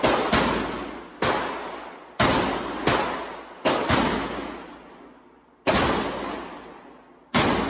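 AK-pattern rifle fired in single shots, ten shots at an uneven pace, some less than half a second apart and others up to two seconds apart. Each shot rings out with a long echo in the indoor range.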